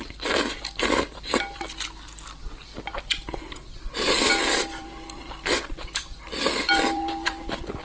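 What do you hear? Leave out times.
Close-up eating sounds.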